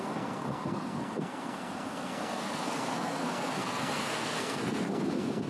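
Road traffic passing on a busy multi-lane street: a steady rush of tyre and engine noise that swells through the middle. Wind buffets the microphone in rough low rumbles about half a second in and again near the end.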